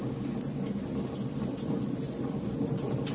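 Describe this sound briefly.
Wood fire burning.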